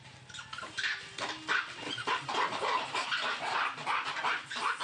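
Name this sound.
monkeys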